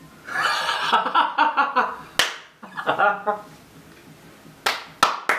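Laughter, then one sharp smack about two seconds in, and a quick run of five sharp smacks near the end, about four a second.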